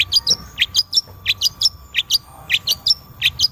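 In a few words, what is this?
shrike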